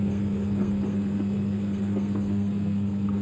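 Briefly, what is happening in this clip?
Golf ball washing machine running: a steady electric motor hum under a constant wash of noise, with scattered light clicks of balls knocking together and against the steel trough.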